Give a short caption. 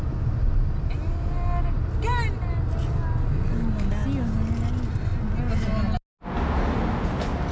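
Steady low road and engine rumble inside a car driving slowly.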